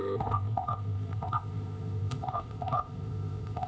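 Touch-tone telephone being dialed: a steady tone that cuts off after about half a second, then a string of about seven short key-press tone pairs at an uneven pace. A steady low hum lies under it.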